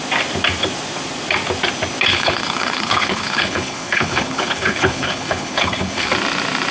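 Commodore 64 keys clicking as the last few characters of a load command are typed and return is pressed. A floppy disk drive then starts running with a steady whir and a series of clicks as it searches for and loads the program.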